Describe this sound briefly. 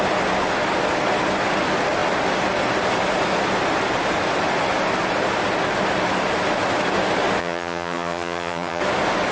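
Heavy rain falling on banana leaves, a steady, even wash of drops.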